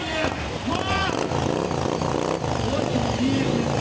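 Several motorcycle engines running, with a crowd talking over them.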